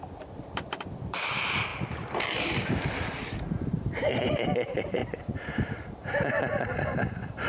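A few clicks, then a sudden loud hiss of a water jet squirting from a homemade bird-deterrent sprayer's nozzle as its valve opens. The hiss is strongest for about half a second and fades over the following second.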